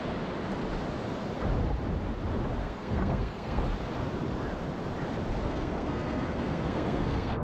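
Whitewater rapids rushing loudly around a kayak running a river drop, with low buffeting surges on the microphone about one and a half and three seconds in. Near the end the hiss abruptly turns duller.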